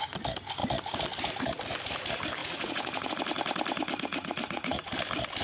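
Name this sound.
gas engine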